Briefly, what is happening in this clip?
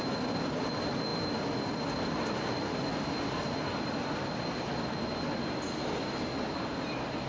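A tram running close by on its rails.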